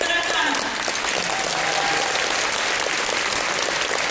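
Concert-hall audience applauding: dense, steady clapping, with a few voices briefly calling out over it near the start.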